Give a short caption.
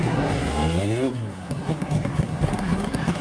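Citroën 3CV race cars' air-cooled flat-twin engines running hard as a pack goes by. Several engine notes overlap, rising and falling in pitch.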